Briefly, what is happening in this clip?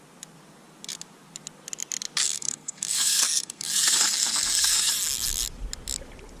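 Fly line and fly reel being worked while a hooked trout is played.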